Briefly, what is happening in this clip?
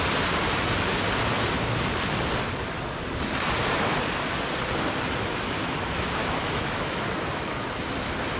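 Small waves breaking and washing up a sandy beach. The surf swells and falls back in three slow surges.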